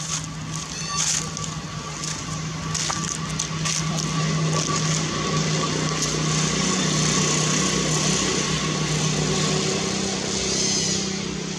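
Steady low engine hum that grows louder over the first few seconds and eases off near the end, with a few sharp clicks in the first few seconds.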